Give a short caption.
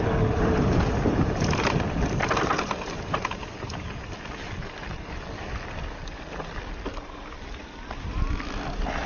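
Cube Stereo full-suspension mountain bike riding down a gravel trail: tyres rumbling over the dirt and stones, with knocks and rattles from the bike over bumps and wind buffeting the microphone.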